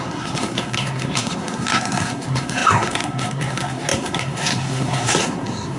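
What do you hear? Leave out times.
A clear plastic zip-top bag crinkling and rustling in a small child's hands, with the markers inside clicking against one another, in many short irregular bursts.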